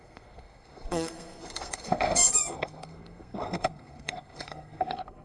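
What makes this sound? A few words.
airsoft gun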